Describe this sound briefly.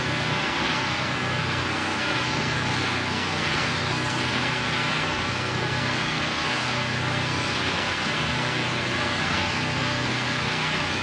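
Marine diesel engines droning steadily with a slow, regular throb, over a constant hiss of wind and rushing water, with a faint steady whine.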